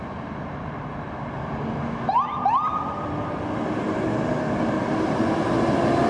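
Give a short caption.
Emergency vehicle sirens wailing.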